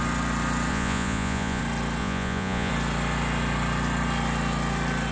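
Wright Stander X stand-on mower's engine running steadily at an even speed.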